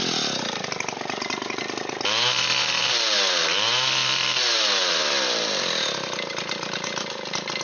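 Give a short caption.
Vintage Stihl Contra two-stroke chainsaw idling steadily.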